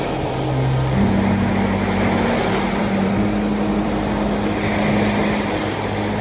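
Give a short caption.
Small waves washing up a sandy beach.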